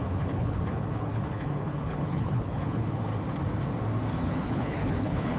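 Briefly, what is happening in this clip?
Steady low rumble of a moving vehicle, an even running noise without distinct events.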